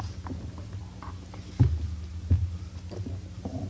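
A pause with a steady low hum from the meeting-room sound system, broken by a few dull thumps near the table microphone: the loudest just under two seconds in, another about half a second later.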